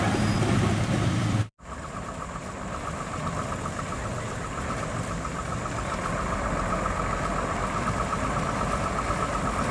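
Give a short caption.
Iveco Trakker tractor unit's diesel engine running as the truck hauls a loaded lowboy trailer toward the listener, growing steadily louder as it comes close.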